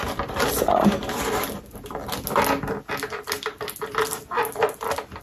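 Light, irregular rustling with small clicks and taps as hands work craft materials, a balloon stick and balloon fitted to a cup holder.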